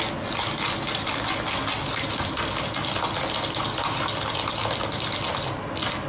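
Dipping sauce being stirred in a bowl, a utensil clicking rapidly against the sides as the sugar and seasoning dissolve, with a brief pause near the end.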